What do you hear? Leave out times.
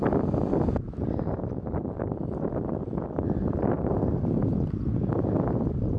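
Rough, even noise.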